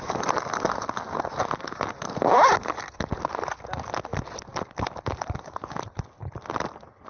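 Handling noise from a phone's microphone being moved about and rubbed or covered: a dense run of crackles and scrapes. A brief rising squeal about two and a half seconds in is the loudest moment.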